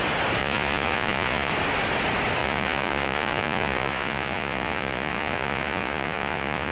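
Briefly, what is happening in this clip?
Steady, loud rushing noise of air buffeting a high-power rocket's onboard camera as the rocket climbs after launch.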